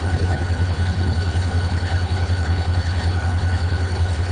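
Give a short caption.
Diesel locomotive engine idling steadily: a constant deep hum with a steady high whine over it.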